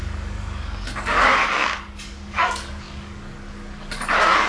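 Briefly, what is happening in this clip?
A man breathing out hard with each abdominal crunch.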